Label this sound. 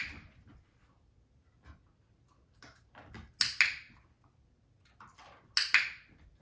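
click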